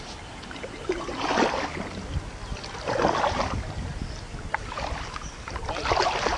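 Double-bladed kayak paddle dipping into flat water with splashing and dripping, a stroke about every second and a half, starting about a second in.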